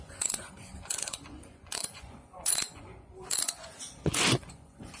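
A hand ratchet clicking in about six short bursts, one every three-quarters of a second or so, as it tightens the steel band clamp on a rubber coupling joining PVC pipe to an old drain pipe.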